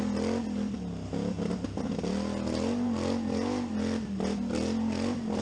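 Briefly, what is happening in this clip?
Polaris Scrambler ATV's parallel-twin engine revving up and down continually under hard acceleration and throttle changes, ridden fast over a rough dirt race trail, with frequent knocks and clatter from the quad over the bumps.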